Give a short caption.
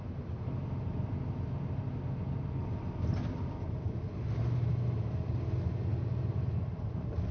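Cummins ISL9 diesel engine of a 2010 NABI 40-SFW transit bus, heard from inside the bus while it is under way, with the engine cooling fans on. The engine runs steadily, its note swelling and easing several times, with brief rattles now and then.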